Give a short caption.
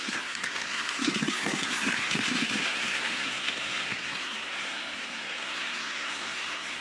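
HO scale model train running on its track: a steady electric-motor whir and wheel hiss with fine clicking of the wheels over the rail joints.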